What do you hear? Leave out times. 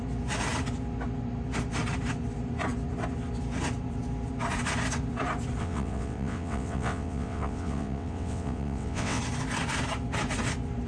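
Ladyfinger biscuits being set down one by one in a stainless steel pan: scattered light taps and knocks on the metal and against each other, over a steady low hum.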